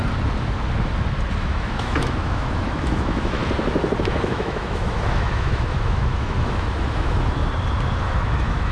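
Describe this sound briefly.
Wind rumbling steadily on the microphone of a moving bicycle rider.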